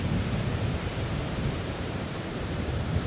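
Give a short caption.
Wind buffeting the camera microphone in uneven low gusts over a steady rushing noise.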